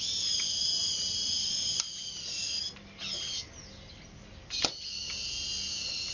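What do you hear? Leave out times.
Small electric drive motors of a tracked robot whining at a high pitch that wavers up and down with the load, broken by sudden stops and a few sharp clicks.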